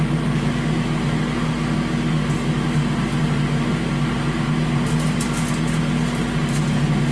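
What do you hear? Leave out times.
Steady low mechanical hum with an even hiss, like a running fan or motor.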